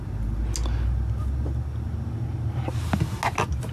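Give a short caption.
Light clicks and taps of small stainless steel vape atomizer parts and tweezers being set down and picked up on a cutting mat.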